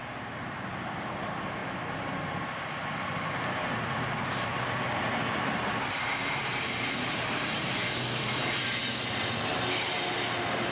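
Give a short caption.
Class 66 diesel-electric freight locomotive running as it approaches and passes.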